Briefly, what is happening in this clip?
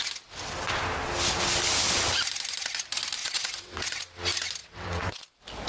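Airsoft guns firing, single shots mixed with rapid bursts of full-auto fire.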